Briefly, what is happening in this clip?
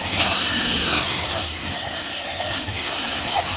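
Corded electric drill boring bolt holes down through a countertop in three runs.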